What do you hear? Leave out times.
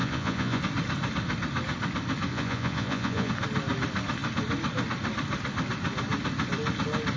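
Miniature reproduction Case steam engine working, its exhaust chuffing up the stack in a fast, even beat. The sharp exhaust blasts are what throw the fountain of sparks from the stack.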